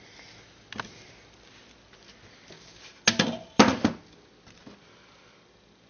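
Camera handling noise as the camera is moved and set in place: a light knock about a second in, then two louder knocks about half a second apart a little past the middle.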